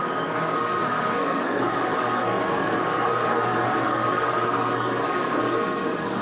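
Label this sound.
lathe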